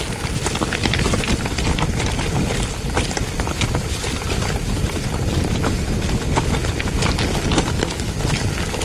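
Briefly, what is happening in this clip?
Mountain bike rolling fast down a dirt singletrack: tyres running over earth, dry leaves and stones, with frequent sharp knocks and rattles from the bike over the rough ground, under steady rumbling wind noise on the microphone.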